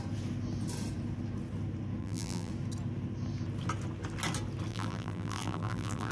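Chopped leafy greens being washed by hand in a steel bowl of water: splashing and swishing, with bangles and the bowl clinking in scattered light clicks that come more often in the second half, over a steady low hum.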